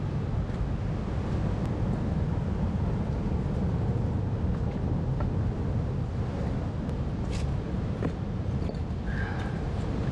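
Wind buffeting the microphone over the sound of heavy surf, a steady low rumble. A few sharp knocks about seven and a half to eight and a half seconds in as rocks are set down on the rock shelf.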